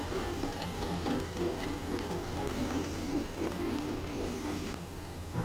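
Hot water from a samovar tap running into a glass teapot of loose herbal tea, bubbling and fizzing, with two sharp clicks. The running water stops near the end.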